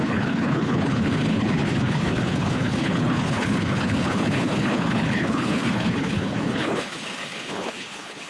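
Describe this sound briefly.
Double-stack intermodal freight cars rolling past on the rails with a steady, dense rumble.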